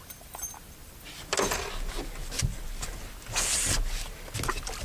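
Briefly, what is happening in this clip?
A chain pickerel being lifted out of the water by hand and handled in the boat.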